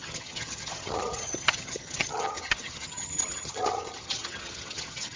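Jack Russell terriers on leashes giving a few short whimpers, about a second apart, over light clicking of claws and leash clips.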